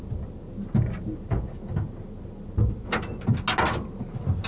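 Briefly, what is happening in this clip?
Irregular knocks, clicks and thumps of a car being searched by hand, with items shifted about inside the car and its doors bumped.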